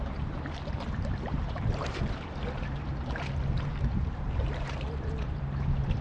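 Kayak paddle blades dipping and splashing into choppy water in repeated strokes, with wind on the microphone and a steady low hum underneath.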